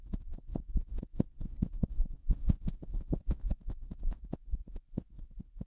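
Rapid, irregular patter and thuds of many small feet scurrying away together, thinning out near the end: young dragons leaving their den.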